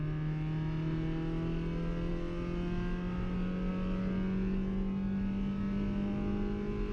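Car engine accelerating under load in one gear, its note climbing slowly and steadily without a gear change.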